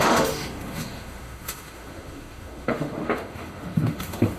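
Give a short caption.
Metal hooks and fittings of a lifting sling and ratchet strap clinking and knocking as the strap is rigged by hand.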